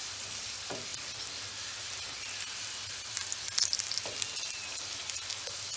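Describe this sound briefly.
Nettle-stuffed flatbreads frying on a non-stick griddle: a steady sizzle and crackle, with brief taps and scrapes of a wooden spatula now and then.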